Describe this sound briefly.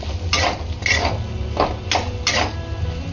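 A flat metal spatula scraping and clinking against a metal kadhai as dry spiced potato filling is stirred and fried, in irregular strokes over a steady low hum.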